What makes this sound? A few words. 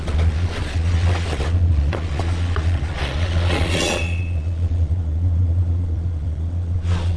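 hum and knocks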